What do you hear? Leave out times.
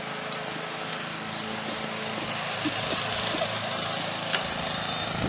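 A lawn mower engine running steadily.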